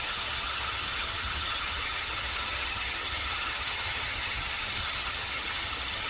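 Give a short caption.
Whitewater river rapids rushing past a raft at water level: a steady hiss of churning water with a low rumble beneath.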